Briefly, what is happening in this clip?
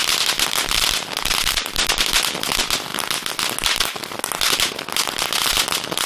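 Category 1 firework ground fountains burning.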